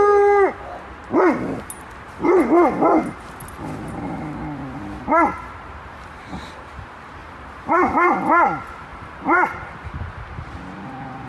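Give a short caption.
Curly-coated retriever barking at an unfamiliar figure.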